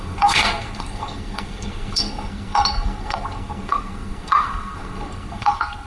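Water dripping with small clinks: about ten separate, irregularly spaced drops, each a sharp tick with a short ringing tone.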